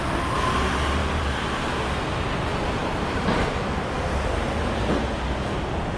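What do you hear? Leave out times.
Steady road and engine noise from a car driving through city traffic.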